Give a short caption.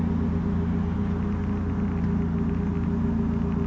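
A steady low mechanical hum with a held droning tone, unchanging in level.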